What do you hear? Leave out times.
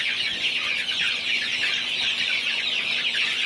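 A crowded pen of young meat chickens peeping and cheeping continuously as the flock crowds onto a tray of sprouted milo.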